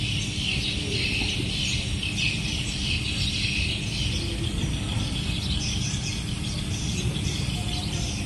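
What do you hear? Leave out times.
Outdoor chorus of insects and birds chirping, a dense high-pitched chirring that swells and fades.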